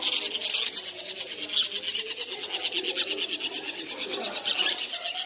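Young parrot chicks giving a fast, evenly pulsed run of high-pitched begging calls, which cuts off abruptly near the end.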